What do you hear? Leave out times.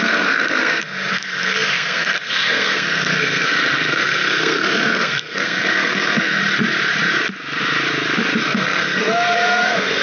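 Husqvarna FX 350's four-stroke single-cylinder dirt bike engine being ridden hard off-road, the throttle opened and chopped again and again so the sound keeps dropping off and surging back.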